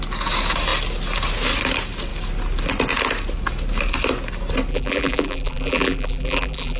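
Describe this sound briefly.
Crushed ice being bitten and chewed.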